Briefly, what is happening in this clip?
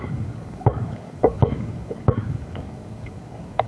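A basketball bouncing on a concrete court.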